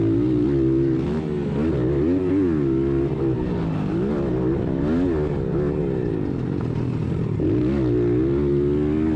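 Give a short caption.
1996 Honda XR100R's air-cooled four-stroke single-cylinder engine revving up and dropping back again and again as it is ridden hard around a dirt motocross track, heard from on board the bike.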